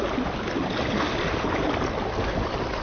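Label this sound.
waves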